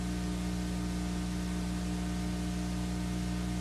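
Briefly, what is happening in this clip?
Steady electrical mains hum with a layer of hiss, unchanging throughout, with no other sound: the noise floor of a silent 1960s home movie's transfer to video.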